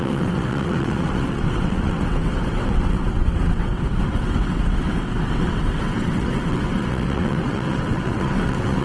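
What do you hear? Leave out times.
Kubota DC-105X combine harvester working a rice crop, its diesel engine and threshing machinery running with a steady, loud mechanical drone.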